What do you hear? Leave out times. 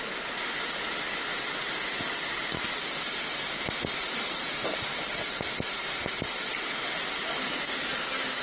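Steady rushing hiss of water running through the underground Neglinka river's brick collector.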